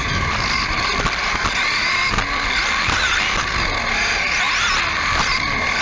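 Onboard sound of an electric RC offroad buggy racing: its motor whines, rising and falling in pitch as the throttle changes. Sharp knocks from the chassis and suspension come several times.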